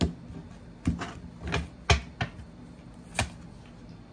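Cards being laid down and tapped on a wooden tabletop: a series of sharp taps and slaps, about seven in four seconds, the loudest about two seconds in.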